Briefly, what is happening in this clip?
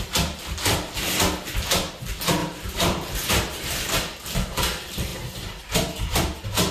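Long-handled floor scraper with a toothed blade being shoved repeatedly across the subfloor, scraping up water-loosened vinyl composition tiles (VCT), with the brittle tile breaking and pieces clattering.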